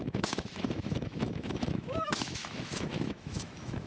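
AR-style rifle shots, several sharp cracks at irregular spacing, the loudest about two seconds in, over a steady low rumble.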